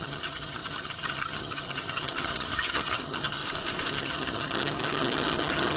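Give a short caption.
Mountain bike descending fast over loose scree and gravel: tyres crunching, stones clattering and the bike rattling, under wind rushing over the camera microphone.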